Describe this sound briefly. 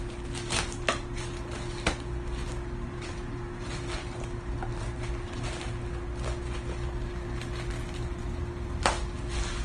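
Handling noise.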